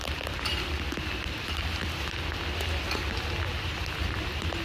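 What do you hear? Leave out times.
A long-handled hoe scraping and knocking in wet mud and debris at a drain grate: irregular clicks and scrapes, a few sharper knocks, over a steady low rumble.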